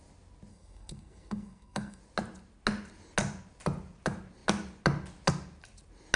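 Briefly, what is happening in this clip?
Carving hatchet chopping a wooden spoon blank held upright on a stump chopping block.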